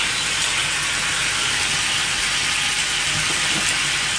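Oil sizzling steadily in a cast-iron sukiyaki pan with garlic cloves frying in it, a hiss that runs on evenly.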